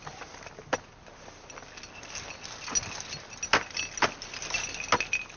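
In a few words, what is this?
ice axe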